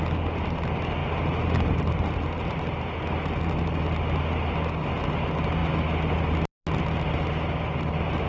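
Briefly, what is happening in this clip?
Steady engine hum and road and wind noise from a vehicle driving along a city street.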